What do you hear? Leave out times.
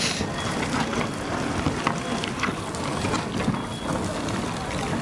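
Steady hiss of a water jet spraying onto a cracked shotcrete tunnel face, mixed with the murmur of a watching crowd.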